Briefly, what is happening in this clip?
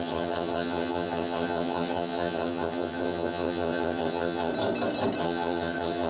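Wire whisk beating quickly and steadily against a glass mixing bowl, a fast even clatter, as oil is drizzled in to emulsify a mustard vinaigrette.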